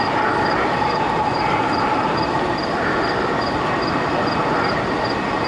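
Outdoor ambience: an insect chirps steadily in short high pips, about two to three a second, over a faint steady hum.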